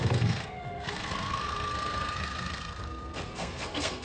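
Power drill whine dropping in pitch under load as it bores through a block wall, with the wall crashing apart in the first half-second. About a second in the whine climbs back up to free speed and holds steady, then sags again near the end.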